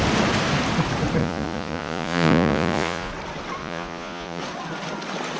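Small waves breaking and washing up the shallows, swelling loudest at the start and again about two and a half seconds in, with wind rumbling on the microphone.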